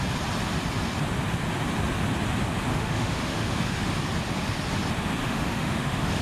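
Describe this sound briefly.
Storm drain outfall gushing floodwater into a swollen river: a loud, steady rush of water.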